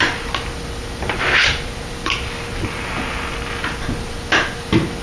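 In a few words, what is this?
sponge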